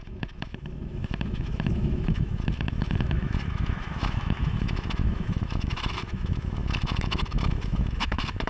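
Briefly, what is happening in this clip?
Low, steady rumble of wind on the microphone and tyres on asphalt from a camera riding on a moving bicycle, with frequent sharp clicks and rattles from the camera and bike jolting over the road surface.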